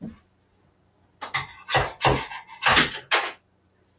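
A metal scraper scraping and clicking against a 3D printer's build plate as a small printed part is pried off. There is a brief scrape just after the start, then a run of sharp scrapes and clicks in the second half.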